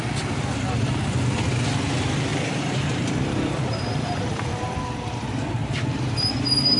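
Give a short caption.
Busy market-street traffic: motor vehicle engines, motorcycles and a van, running close by at walking pace, with a crowd talking all around.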